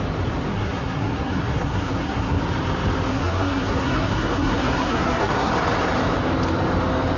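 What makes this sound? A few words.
engine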